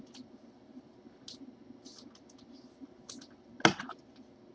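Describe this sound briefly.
Trading cards and their packaging handled by gloved hands: scattered light clicks and scrapes.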